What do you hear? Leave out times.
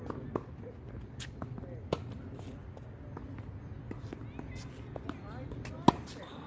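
Tennis rally.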